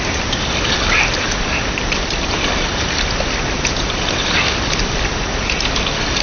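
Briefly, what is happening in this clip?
Double-bladed kayak paddle dipping and pulling through calm water in steady strokes, with faint splashes and drips from the blades over a low steady rumble.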